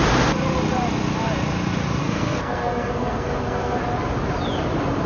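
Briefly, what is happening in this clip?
Heavy trucks' diesel engines running in floodwater, a steady low hum.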